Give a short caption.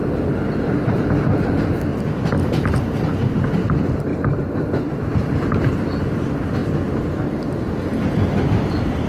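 An R160 subway train heard from inside the car while running at speed: a steady rumble of wheels on rail.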